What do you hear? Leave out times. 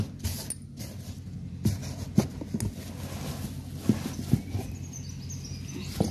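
Handling noise from seedling bundles in a cardboard box: scattered crinkles and taps of plastic wrapping and cardboard over a low steady hum.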